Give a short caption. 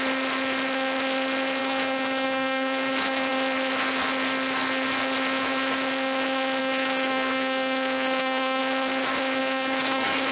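Electric motor and propeller of a ParkZone T-28 Trojan RC plane heard from on board in flight: a steady, loud whine with a hiss of rushing air.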